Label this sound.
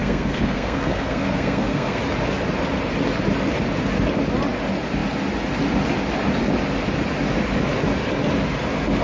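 rain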